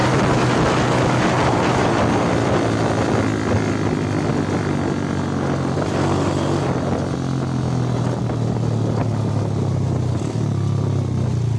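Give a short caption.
Underbone motorcycle's single-cylinder engine running under way.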